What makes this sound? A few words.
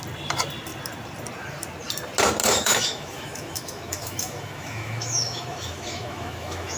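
pot stirring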